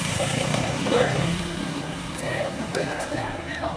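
A small motor scooter's engine running as it passes close by, swelling in the first couple of seconds and then fading, with people talking and calling out around it.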